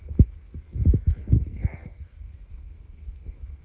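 Irregular low thumps and knocks on a handheld phone's microphone from handling: one sharp knock about half a second in and a cluster around a second in, over a faint steady high-pitched tone.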